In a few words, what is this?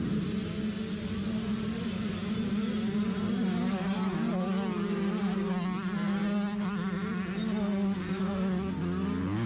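dirt bike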